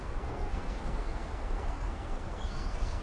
kyu shiba-rikyu gardens, tokyo - helicopter
Tokyo, Japan